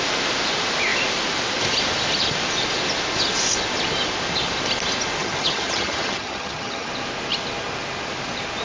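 Swallows twittering: short, high chirps scattered over a steady hiss of outdoor background noise, with one sharp click about five seconds in.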